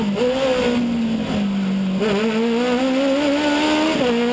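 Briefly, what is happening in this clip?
Race car engine heard from inside the cockpit of an Aussie Racing Car, pushed hard at high revs.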